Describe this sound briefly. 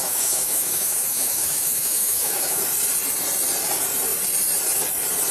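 Gas torch flame hissing steadily while preheating a welded case so it won't crack when welded.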